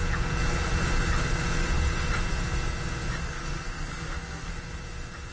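A low, engine-like rumble that swells about half a second in and then slowly fades away, with a few faint light strokes of a marker on a whiteboard over it.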